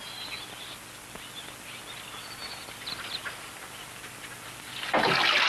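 Near quiet with a few faint bird chirps for most of the stretch. About five seconds in, water starts running at a kitchen sink.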